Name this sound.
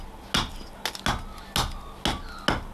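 axe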